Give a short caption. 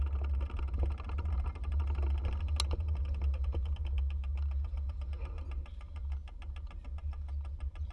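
Small motorbike engine running at low speed, a steady fast pulsing with a deep rumble underneath.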